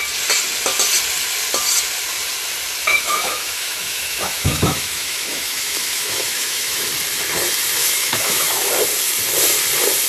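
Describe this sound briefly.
Wooden spoon stirring and scraping diced sausage, bacon and onion frying in a pan, with many short knocks against the pan over a light sizzle.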